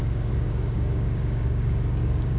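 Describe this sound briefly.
Honda Pioneer side-by-side's engine running with a steady low drone while driving, its pitch shifting a little now and then.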